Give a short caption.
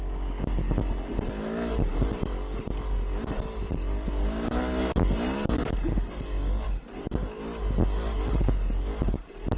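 Yamaha YZ250 two-stroke single-cylinder dirt bike engine revving up and down while riding a rough trail, with frequent knocks and rattles from the bike over the ground. Low wind rumble on the helmet-mounted microphone underneath.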